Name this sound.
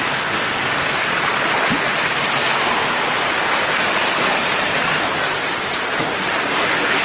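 waves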